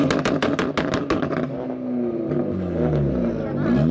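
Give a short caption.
Performance car engines revving through their exhausts, several sharp blips rising and falling back.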